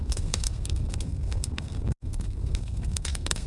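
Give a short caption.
Wood fire crackling: irregular sharp pops and snaps over a low steady rumble.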